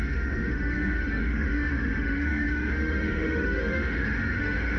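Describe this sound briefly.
Grand National stock car's engine heard from inside the cockpit at racing speed.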